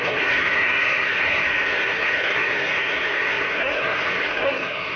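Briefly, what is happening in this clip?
Reading & Northern 425, a Baldwin steam locomotive, sounding its chime steam whistle in four blasts, long, long, short, long: the grade crossing signal.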